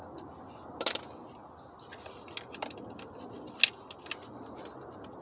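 Metal hand tools clinking: a 10 mm socket and ratchet handled against the engine, with a ringing metallic clink about a second in, a sharp click near four seconds and a few lighter ticks, over a steady low background noise.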